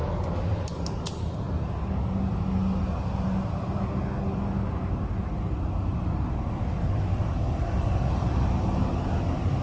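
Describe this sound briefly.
Steady background rumble like road traffic.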